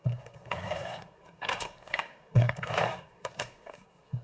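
Adhesive tape runner drawn across cardstock in three or four short strokes, with a sharp knock on the table about two and a half seconds in.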